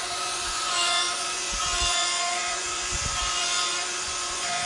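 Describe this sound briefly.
DeWalt plunge router running at full speed and cutting a concealed-hinge mortise in a wooden door jamb: a steady high motor whine over the hiss of the bit chewing wood, the pitch sagging briefly a couple of times as the cut loads it. A few low thumps come through as the router is handled.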